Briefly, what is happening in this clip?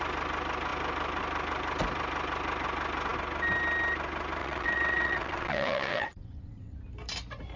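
Tractor engine running steadily.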